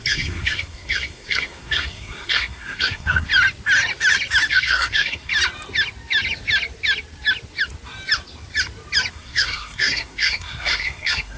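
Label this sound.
oriole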